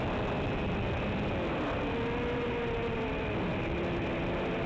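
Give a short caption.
The brushless motors and propellers of an LKTR 120 FPV racing quadcopter, heard close from on board: a loud, continuous whine whose pitch keeps rising and falling with the throttle, over a steady hiss.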